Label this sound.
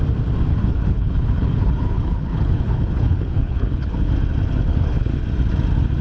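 motorcycle engine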